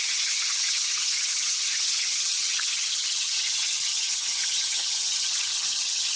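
Whole crappie frying in shallow hot peanut oil in a cast-iron skillet: a steady sizzling hiss with fine crackles.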